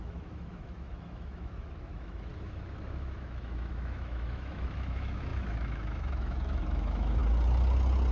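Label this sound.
truck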